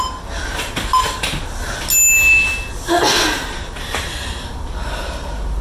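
Workout interval timer beeping the countdown: two short beeps a second apart, then one longer, higher beep marking the start of the next exercise interval. About a second later comes a sharp, breathy exhale from the exerciser, out of breath from the warm-up.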